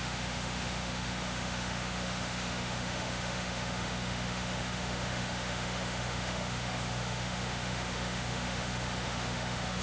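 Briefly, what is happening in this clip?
Bandsaw sawmill's engine running steadily.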